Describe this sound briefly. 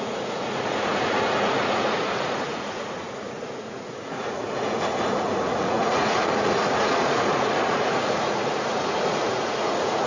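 Sea surf.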